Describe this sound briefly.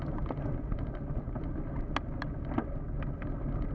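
Bicycle tyres rolling over a gravel track, a steady low rumble with wind on the microphone and a few sharp knocks.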